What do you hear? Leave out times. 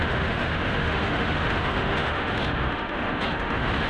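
An RC airplane's motor and propeller heard through its own onboard camera in flight: a loud, steady rush of engine and wind noise, with a faint tone drifting slowly up and down in pitch.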